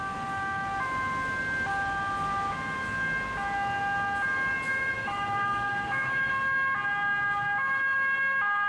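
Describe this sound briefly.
Emergency response car's two-tone siren alternating between a high and a low note over a steady high tone, loud as the car approaches.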